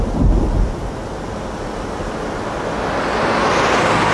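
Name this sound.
car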